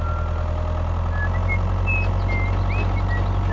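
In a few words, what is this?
tractor engine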